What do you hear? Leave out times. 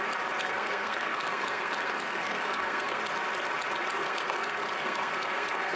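A large crowd of parliamentarians and gallery spectators giving a standing ovation, many hands clapping together in a dense, steady applause. It sets in suddenly and holds at an even level.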